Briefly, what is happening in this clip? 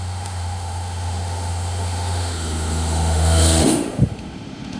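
A Husqvarna 51 two-stroke chainsaw engine driving a mountain bike, running hard.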